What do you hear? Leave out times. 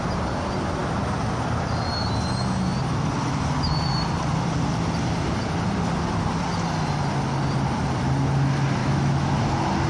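Heavy motor vehicle engine running close by: a steady, loud rumble with a constant broad noise and low engine tones that drift up and down in pitch.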